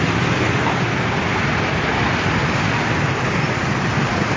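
Steady road traffic noise: engines and tyres of cars and motorcycles.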